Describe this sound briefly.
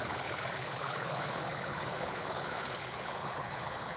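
Colas Rail Class 37 diesel locomotives pulling away under full power, their English Electric V12 engines running hard.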